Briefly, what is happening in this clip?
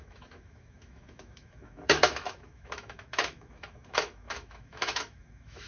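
Sharp, irregular plastic clicks and taps from the body shell of an ARRMA Mojave 4S RC truck being pressed and handled by hand. There are about nine, some in quick pairs.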